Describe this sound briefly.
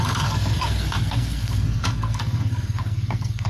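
Screwdriver turning out the small screws on an amplifier's steel rear panel.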